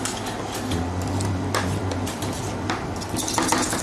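Metal spatulas chopping and scraping ice cream mix on the stainless steel freezing plate of a rolled ice cream machine: a string of clicks and clinks, turning into quick rapid chopping taps near the end.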